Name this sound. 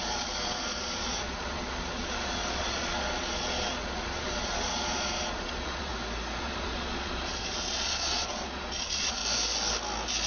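wood lathe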